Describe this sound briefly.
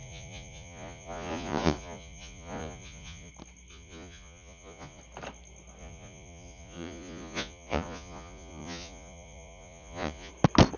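Irregular clicks and small knocks of wires and pliers being handled at a plastic junction box, as wire ends are twisted together and trimmed.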